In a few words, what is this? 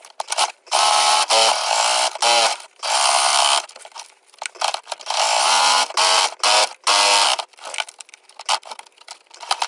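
sewing machine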